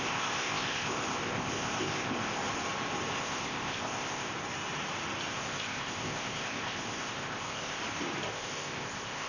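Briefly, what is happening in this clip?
Robotic case packer for snack bags running: steady machine noise of belt conveyors and bags sliding through the plastic guide chutes, with a constant faint whine.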